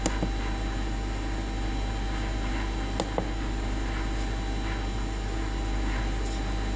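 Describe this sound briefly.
Buttons on an RZNC-0501 handheld CNC controller's keypad being pressed, sharp clicks often in pairs and in a quick run of about six early on, scattered through, over a steady electrical hum.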